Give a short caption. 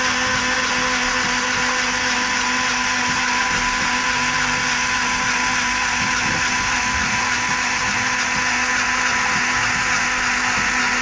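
Small LEGO electric motor running steadily, driving plastic gears and a LEGO Technic chain that raise a lift's fork carriage: a constant whine with a rattling, ratchet-like clatter from the chain and gears.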